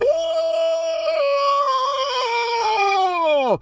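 A man's long, high-pitched held cry of "uuuh!" that slides slowly down in pitch for over three seconds, then drops away sharply. It is an excited reaction to pulling a Radiant Venusaur Pokémon card.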